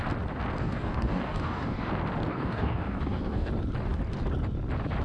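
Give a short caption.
Wind buffeting the microphone of a bike-mounted camera on a mountain bike rolling down a dry dirt and gravel track, mixed with the rumble of the knobby tyre over the ground.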